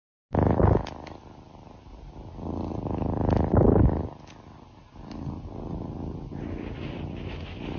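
Domestic cat purring right against the microphone, a low steady rumble. Two short loud bumps break in, one about a second in and a louder one around four seconds in.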